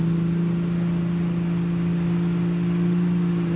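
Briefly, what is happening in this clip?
Cummins inline-six diesel of a 2012 Dodge Ram pulling truck at full throttle under the sled's load.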